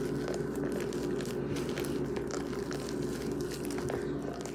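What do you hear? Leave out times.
Sticky slime, softened with aloe vera gel, being squeezed and kneaded by hand, giving scattered small clicks and crackles over a steady low hum.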